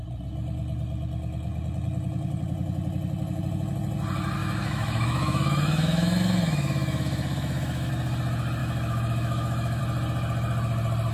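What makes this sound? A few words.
car engine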